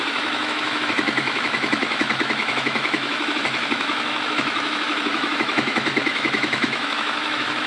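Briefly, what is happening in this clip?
Electric sewing machine running, its needle stitching a seam in a rapid, even rhythm.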